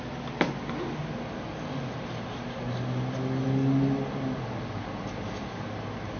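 Steady low hum of refrigeration equipment, with a single sharp knock about half a second in as the slicing knife is set down on the plastic cutting board. A louder low drone swells and fades in the middle.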